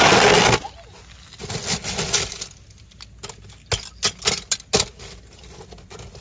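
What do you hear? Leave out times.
Hand stirring through a pile of shredded plastic toy and cardboard pieces: light crinkling and clattering of the fragments.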